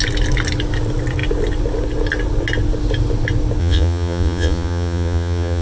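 Tea draining from an upturned gaiwan through a strainer into a glass pitcher. The pour tails off in the first second, then the last drops fall one by one, faint and irregular, often a second or so apart.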